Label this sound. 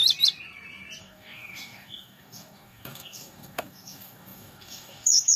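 tit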